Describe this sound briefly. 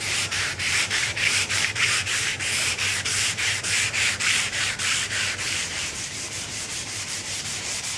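Sandpaper rubbed by hand over a wooden tabletop in quick back-and-forth strokes.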